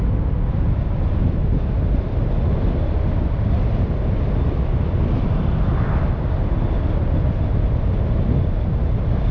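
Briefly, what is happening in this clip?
Car driving at steady speed: continuous low rumble of road and wind noise.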